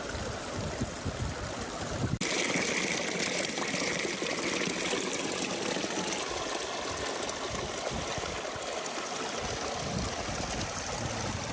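Small mountain stream running and splashing over rocks in a little cascade, a steady rush of water. About two seconds in it cuts suddenly to a louder, brighter rush, as of the falling water heard up close.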